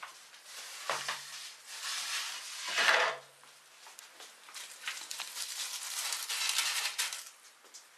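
Cut OSB panels being handled and laid on a workbench: uneven knocks and scraping of board on board, loudest a little over two and a half seconds in, with another longer stretch of scraping and clatter near the end.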